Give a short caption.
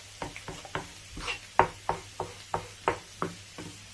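Chicken, onions and green peppers sizzling in a frying pan while a wooden spoon stirs them. Sharp knocks of the spoon against the pan come now and then.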